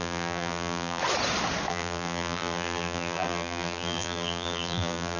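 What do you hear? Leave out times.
Insects buzzing.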